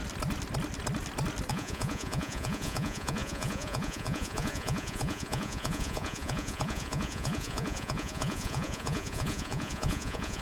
Burniston, UK - Stationary Engine ... Burniston and District Fair ...
Bamford Stationary Engine ... built in the 1940s ..? used to power pumps ... generators ... farm machinery ... open lavalier mics clipped to baseball cap ... warm sunny afternoon ...
29 August 2016